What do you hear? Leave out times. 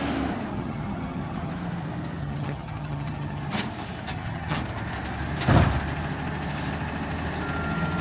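Natural-gas automated side-loader garbage truck running at the curb as its arm lifts and dumps carts: a steady engine hum with repeated sharp bangs of carts and trash hitting the hopper.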